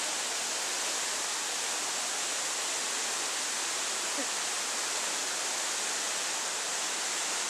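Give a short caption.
A wide curtain waterfall, many thin falls pouring over a rock face into a pool, making a steady, unbroken rush of water with much hiss.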